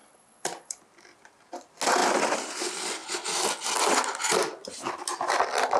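A blade slicing the packing tape on a cardboard box, with the cardboard and its molded pulp insert scraping and rustling as they are handled. After one click and a near-silent start, a dense scratchy noise full of small clicks begins about one and a half seconds in.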